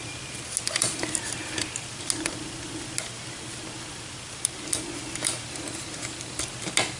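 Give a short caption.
About nine small, sharp clicks at irregular intervals: a lock pick working the pin stacks in the keyway of a Russwin six-pin cylinder lock, single-pin picking under light tension.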